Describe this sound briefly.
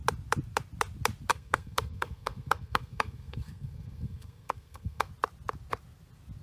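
Cleaver chopping raw pork into mince on a wooden cutting board.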